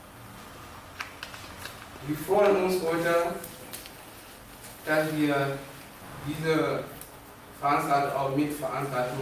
VHS, Hamm, Germany - Nelli's welcome speech...
These recordings were made during the "Empowerment Day" of Yes-Afrika e.V. in Hamm, Germany.